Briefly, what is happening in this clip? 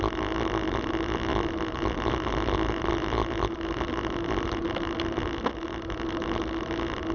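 Bicycle riding on an asphalt trail: wind rushing over the camera microphone and tyres rolling on the pavement, with a steady hum and scattered small clicks and rattles over bumps.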